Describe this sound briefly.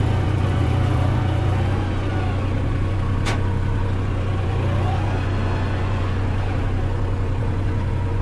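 Massey Ferguson 4WD tractor's diesel engine running steadily, heard from the driver's seat while the tractor works a field.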